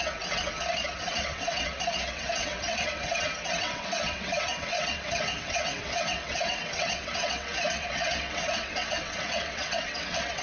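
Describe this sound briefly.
A stadium crowd ringing many cowbells at once, a dense and continuous clanging that does not let up.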